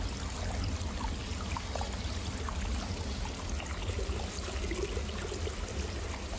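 Water running steadily from a natural spring, a close, continuous trickling and splashing.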